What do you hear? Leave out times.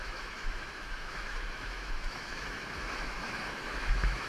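Whitewater of a river rapid rushing around a kayak, with dull knocks and splashes close to the microphone.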